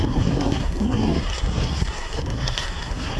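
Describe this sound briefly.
A Scott Scale 960 hardtail mountain bike rolling fast over a loose, gravelly dirt trail, with tyre crunch and scattered clicks and rattles from the bike. Wind buffets the camera's microphone, giving a heavy, uneven rumble.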